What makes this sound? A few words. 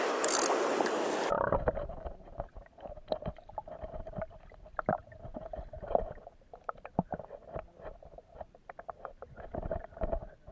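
underwater microphone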